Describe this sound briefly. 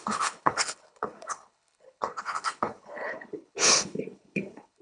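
Soft pastel stick scratching over Pastelmat sanded pastel card, faint, in runs of quick strokes broken by short pauses.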